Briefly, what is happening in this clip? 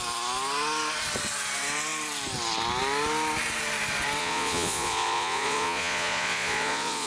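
Backpack brush cutter engine running at high speed while its blade cuts ripe rice stalks.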